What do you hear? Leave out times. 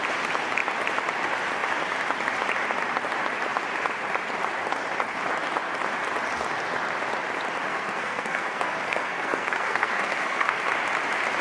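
Audience applauding, a dense steady clapping that starts right as the choral singing ends.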